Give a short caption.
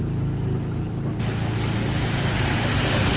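Motorboat engine running steadily at low speed.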